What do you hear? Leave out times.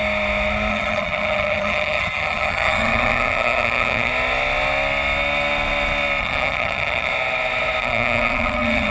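Yamaha FZ1's inline-four engine heard from on board while riding, its note rising and falling with the throttle through a string of curves.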